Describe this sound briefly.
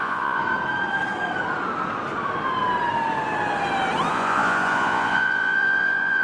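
Fire department emergency vehicle sirens on wail.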